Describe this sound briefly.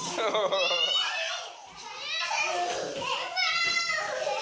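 Several young children playing together, chattering and calling out in high voices throughout.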